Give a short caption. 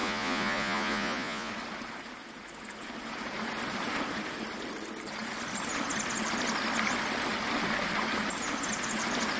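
Steady rushing of a stream pouring over rocks and small cascades, a loud even wash of water.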